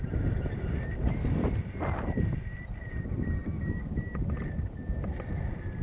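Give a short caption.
Airflow buffeting a camera's microphone in flight under a tandem paraglider: a steady low rumble of wind noise that swells and eases in gusts.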